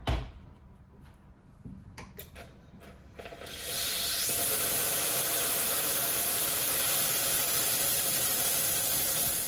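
Rancilio Silvia Pro steam wand purging steam into a glass bowl. A steady hiss starts about three and a half seconds in and stops abruptly near the end. The steam flushes cleaning solution out of the freshly cleaned frother wand.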